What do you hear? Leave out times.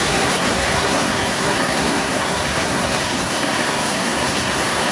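Heavy rain falling steadily, a dense even hiss.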